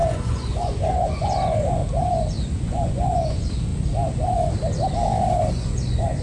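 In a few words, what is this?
dove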